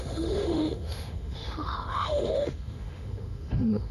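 A sleeping pug making a few short grunts and snuffles, the loudest near the end.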